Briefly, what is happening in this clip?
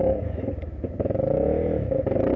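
Dirt bike engine revving up and down again and again as it claws over rocks, with frequent clattering knocks from the bike striking the ground.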